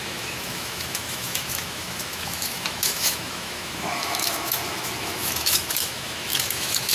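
Aluminum foil tape being handled for wrapping a restuffed filter capacitor can: faint, irregular sharp crinkling clicks that come thicker in the second half.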